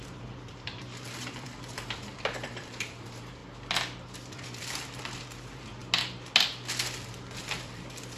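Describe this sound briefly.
Clear plastic packaging bags crinkling and hard plastic parts clacking as toy-quad components are unpacked and set down, with scattered knocks over a steady low hum.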